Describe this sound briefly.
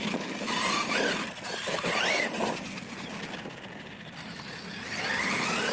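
Losi LMT radio-controlled monster truck on a 3S LiPo battery driving over dirt, its brushless electric motor and drivetrain whining up and down in pitch as the throttle is worked.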